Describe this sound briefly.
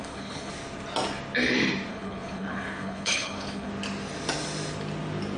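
Eating noises: metal forks and spoons clinking against ceramic bowls.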